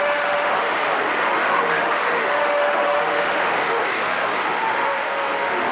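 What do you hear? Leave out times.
CB radio receiver on channel 28 hissing with skip-band static, a steady rushing noise with a few faint whistles that come and go, and weak, unintelligible voices buried in it.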